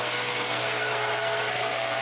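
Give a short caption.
A steady mechanical hum over an even hiss, with faint pitched tones that come and go and a few light clicks.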